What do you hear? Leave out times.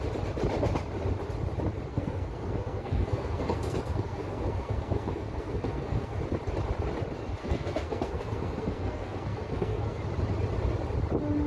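Train running at speed, heard from on board: a steady rumble and rushing noise with scattered clicks of the wheels over the rails.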